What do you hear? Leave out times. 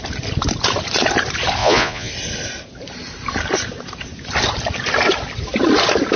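Hands splashing and sloshing through shallow muddy water, with irregular splashes and trickles of water running off.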